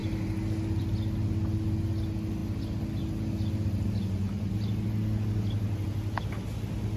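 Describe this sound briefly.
A steady low engine hum, like a motor vehicle idling close by.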